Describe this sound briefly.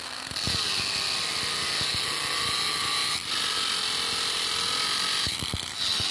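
Angle grinder with a thin cutting disc running and cutting through a PVC arm.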